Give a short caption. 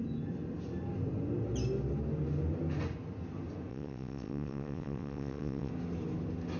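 Cabin noise of a BTZ-5276.04 trolleybus in motion: the electric traction motor's hum with tyre and road noise and body rattles, and a few sharp knocks.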